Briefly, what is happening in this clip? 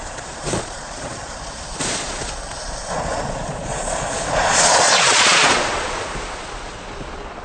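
Firework going off.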